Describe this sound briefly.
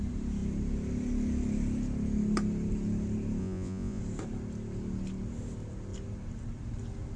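Eating sounds: a fork and spoon clicking and scraping on a plastic plate, with a few sharp clicks.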